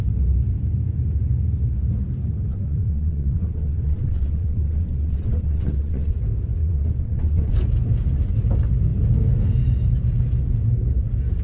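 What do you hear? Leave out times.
Steady low rumble of a V/Line diesel passenger train running along the line, heard from inside the carriage.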